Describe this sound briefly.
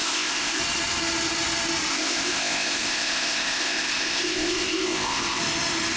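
DeWalt Flexvolt 60-volt electric chainsaw, mounted in a Granberg Alaskan chainsaw mill, running and cutting lengthwise through a small log, with a steady motor whine over the cutting noise.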